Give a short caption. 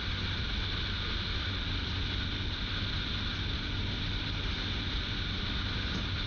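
Rusi Gamma 200cc motorcycle's engine running at a steady cruising speed, with wind rushing over the camera microphone.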